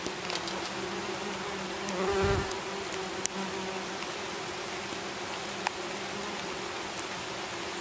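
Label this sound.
wasp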